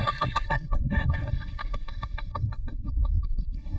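A woman laughing hard, a long run of short rapid laughs several a second that fades out near the end.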